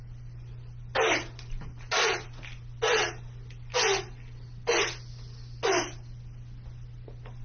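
Six loud, sharp vocal bursts in a row, about one a second, each short and forceful.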